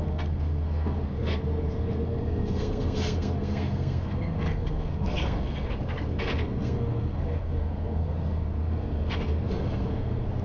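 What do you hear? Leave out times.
City bus running at steady speed, heard from inside the cabin: a constant low engine and road drone with a faint whine that drifts slowly in pitch, and scattered light rattles and clicks.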